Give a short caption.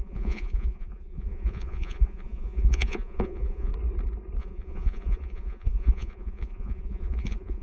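Mountain bike rolling fast over a gravel and dirt trail, heard from a camera on the bike or rider: a steady low rumble of wind and tyres, broken by frequent sharp knocks and rattles as the bike hits bumps.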